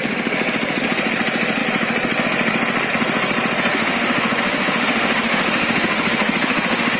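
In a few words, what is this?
power tiller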